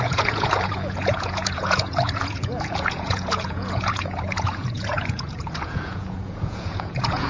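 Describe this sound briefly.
Shallow lake water splashing and sloshing around a wading angler's legs, with many small splashes and drips throughout.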